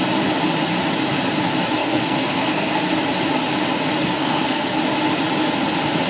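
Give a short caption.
Aircraft engine and airflow droning steadily in flight, heard from inside the cabin, with no change in pitch or level.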